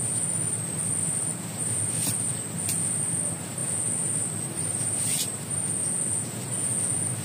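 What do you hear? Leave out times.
A steady, high-pitched insect trill over faint outdoor background noise, broken by a few sharp clicks.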